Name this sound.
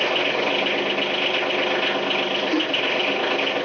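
tractor engine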